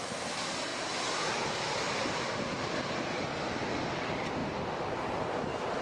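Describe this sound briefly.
McDonnell Douglas MD-88 jet airliner on final approach, gear down, passing low overhead.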